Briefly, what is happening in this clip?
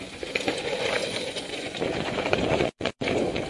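Mountain bike on a loose rocky trail, picked up by a helmet camera: tyres crunching over stones and the bike rattling.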